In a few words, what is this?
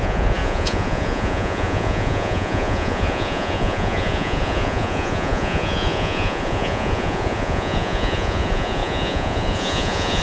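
bird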